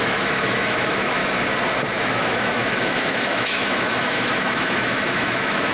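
Plastic bag crinkling and rustling in short bursts as fish cakes are packed into it by gloved hands, over a steady hiss of shop noise. A light knock comes about two seconds in and a sharper click a little later.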